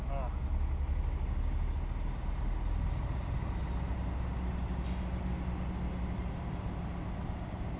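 Heavy truck's diesel engine running steadily, heard from inside the cab as a low rumble. The truck is pulling empty up a hill in a slow-moving queue.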